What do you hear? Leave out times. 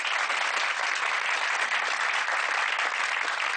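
A brief hush.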